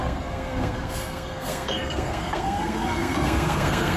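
Mack LR garbage truck with a Labrie Automizer arm setting a cart back down: a steady hydraulic whine with a few sharp clunks. Past the halfway point the engine note rises as the truck accelerates away, getting louder near the end.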